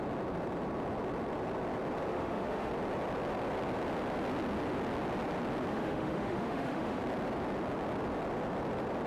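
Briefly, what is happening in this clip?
A SkyCruise 2400 RC model plane in flight, heard from its onboard camera: a loud, steady rush of airflow over the airframe and microphone.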